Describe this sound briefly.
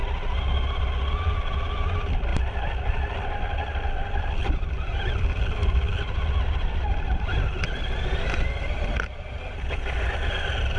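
Traxxas Summit RC truck's electric motor and geared drivetrain whining, the pitch rising and falling again and again with the throttle, over a heavy low rumble, heard from a camera mounted on the truck itself.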